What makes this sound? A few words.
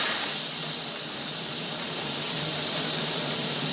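welding arc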